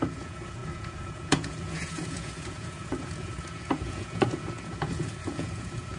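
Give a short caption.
Egg, sausage slices and tomato slices frying in a nonstick pan: a faint sizzle with scattered sharp pops and crackles.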